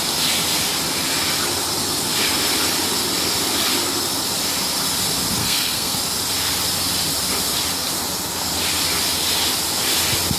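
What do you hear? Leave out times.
Steady hiss of water jetting up from a garden hose, broken by repeated short splashes as a dog snaps and bites at the spray.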